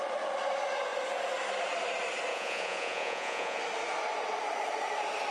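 JR East E235-series Yamanote Line electric train moving slowly past the platform. Its motors give a steady whine of several tones that drift slowly in pitch, over a steady rumble of wheels on rail.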